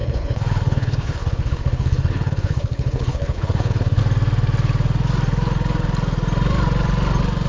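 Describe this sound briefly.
Motorcycle engine running steadily under way.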